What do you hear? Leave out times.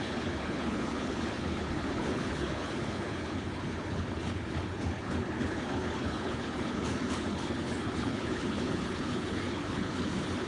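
Freight wagons carrying road trailers rolling past at speed: a steady, loud rumble and rattle of wheels on rail.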